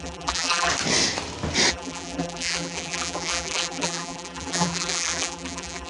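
Bubble wrap crinkling and crackling in the hands as it is unwrapped, in irregular bursts, with a sharper crackle near the end.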